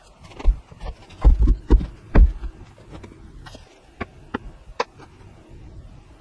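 A cordless drill's run cuts off right at the start, followed by a handful of knocks and clunks as tools and the wooden cabinet frame are handled on a workbench, the loudest about a second in, then a few light clicks.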